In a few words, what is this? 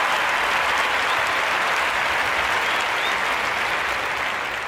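crowd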